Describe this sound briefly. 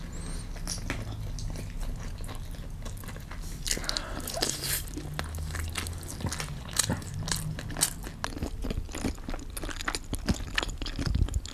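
Close-miked eating of Korean fried chicken and spicy chicken feet.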